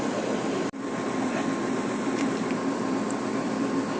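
Steady machinery hum and rush of a ship's deck, unchanging throughout, with a brief dropout about a second in.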